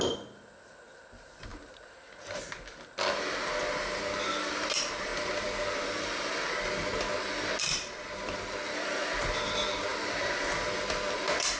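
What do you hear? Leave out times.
A few light clicks and a sharp knock.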